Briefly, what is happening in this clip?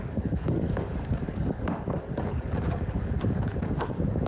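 A cardboard retail box being torn open and its plastic insert handled: irregular crinkles, rips and knocks over a steady low background hum.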